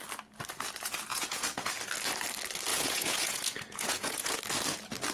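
Plastic shrink-wrap film crinkling in quick, dense crackles as it is peeled off a CD jewel case, with a brief lull about half a second in.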